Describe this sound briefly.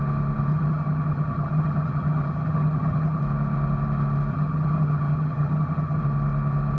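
A vehicle's engine drone while it is moving: a constant low hum with faint steady whines above it that drift slowly in pitch.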